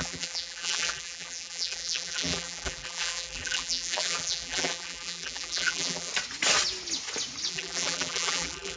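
Metal shovel digging into and scraping through loose, clumpy dirt, about five strokes roughly two seconds apart, with small crumbling clicks between them. In the second half an animal's low call rises and falls, repeating every half second or so.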